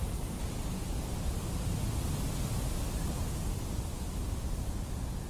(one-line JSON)
{"title": "Tempelhofer Feld, Berlin - Wind in Robinia bush, drone of sound system", "date": "2019-06-15 18:20:00", "description": "behind a big Robinia bush, fresh wind, distant sound system drone, annoying since it can be heard often these days\n(Sony PCM D50, DPA4060)", "latitude": "52.48", "longitude": "13.41", "altitude": "49", "timezone": "Europe/Berlin"}